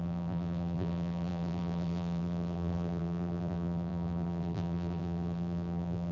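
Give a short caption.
Kubota mini excavator's diesel engine running steadily at working speed while the arm and bucket dig and dump mud. Under its constant low drone, fainter higher tones rise and fade as the machine moves.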